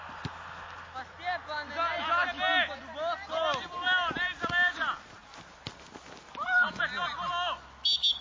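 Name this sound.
shouting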